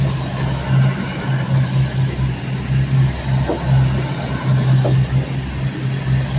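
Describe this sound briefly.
CrossCountry Class 220 Voyager diesel multiple unit pulling away, its underfloor diesel engines giving a steady low throb under the rumble of the passing carriages.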